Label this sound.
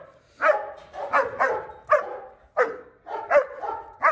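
dog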